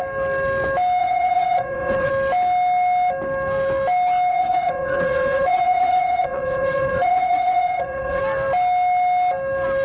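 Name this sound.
level crossing alarm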